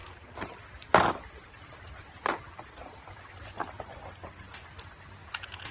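Short hissing bursts from an aerosol spray paint can, the loudest about half a second in, over a faint steady low hum.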